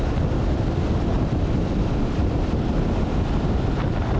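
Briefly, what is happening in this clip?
Kawasaki Vulcan S 650 parallel-twin engine pulling along a slip road, its note rising steadily.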